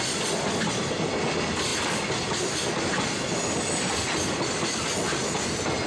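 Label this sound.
freight train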